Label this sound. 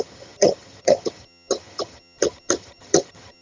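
stylus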